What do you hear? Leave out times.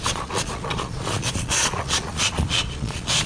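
Labrador retriever chewing and mouthing a plush squeaky toy: irregular short clicks and soft crunches from its jaws on the toy, with panting.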